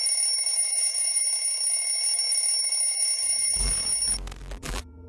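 Alarm ringing steadily as a countdown timer reaches zero, several high steady tones over a hiss. About three and a half seconds in, a deep low rumble and drone come in, and the alarm cuts off suddenly soon after.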